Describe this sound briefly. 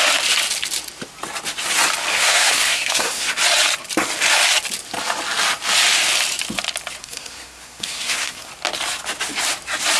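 Wet concrete mix being worked by hand in a plastic tub.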